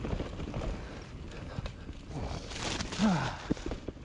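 Mountain bike ridden down a dirt singletrack: tyres rolling over dirt and roots with a constant rattle of knocks and clicks from the bike, over wind rumble on the microphone. Just before three seconds there is a louder rush of noise, then the rider lets out a short falling grunt.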